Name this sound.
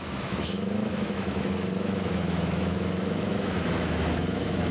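truck engine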